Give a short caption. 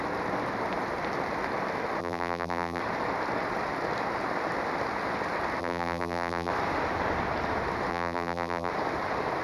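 Heavy rain falling steadily, a dense even hiss and patter.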